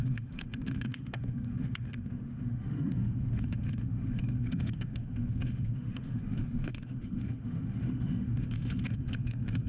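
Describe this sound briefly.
Bike wheels rolling fast over a rough gravel track: a steady low rumble of tyres and wind on the microphone, with constant small clicks and rattles from the bike over the stones.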